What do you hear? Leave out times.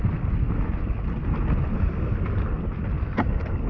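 Mountain bike ridden down a dirt singletrack, with wind rushing over the camera's microphone and the tyres rolling on the ground.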